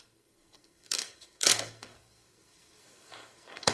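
A black document folder being opened and handled on a desk: papers and cover rustling and scraping, with a louder knock a little under one and a half seconds in and a sharp click about three and a half seconds in.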